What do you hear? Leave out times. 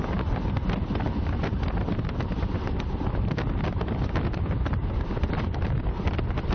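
Steady rumble of a passenger train running along the line, with wind buffeting the phone's microphone.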